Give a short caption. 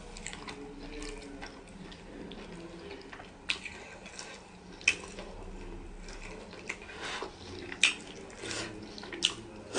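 Close-up wet eating sounds of fufu and soup eaten by hand: mouth smacks, squelches and chewing in quick irregular clicks.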